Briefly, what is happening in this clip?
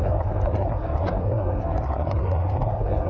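Steady road noise of a car driving in the rain, tyres hissing on wet pavement, with many small irregular ticks of raindrops striking the car.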